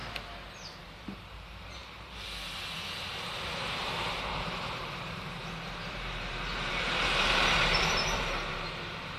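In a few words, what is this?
vaping breath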